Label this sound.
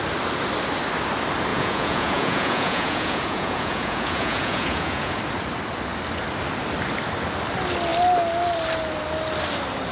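ocean waves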